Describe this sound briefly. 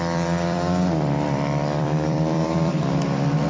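Several racing kart engines running together, their pitch rising and falling as the karts accelerate out of corners and back off into them.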